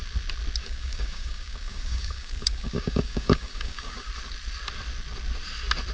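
Wind buffeting the microphone as a steady low rumble with hiss, with a few light clicks scattered through it and a short run of knocks about three seconds in.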